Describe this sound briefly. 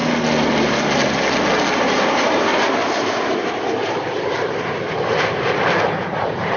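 A CF-18 Hornet jet fighter and a P-40 Kittyhawk fly past in formation, loud and steady.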